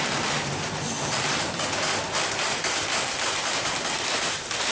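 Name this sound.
streetcar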